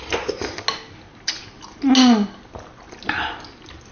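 Close-up eating sounds: noodles being slurped and chewed from bowls of soup, with light clicks of spoons and forks on the bowls. A brief falling voice sound, like an "mm", is the loudest thing, about two seconds in.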